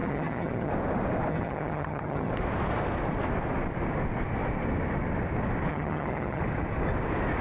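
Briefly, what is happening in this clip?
Wind rushing over the microphone of a riding motorcycle, a loud steady rush with the bike's engine and road noise buried underneath.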